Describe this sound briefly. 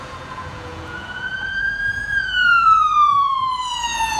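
Fire engine siren wailing.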